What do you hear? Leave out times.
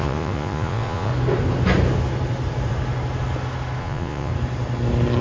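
Rail train's diesel engine running steadily while rail is pulled off during unloading.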